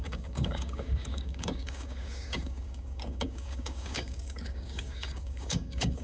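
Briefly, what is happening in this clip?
Metal clinks and clanks from a trailer hitch being coupled up: the safety chains rattling and the coupler and jack being handled. These come as a dozen or so sharp knocks over a steady low hum.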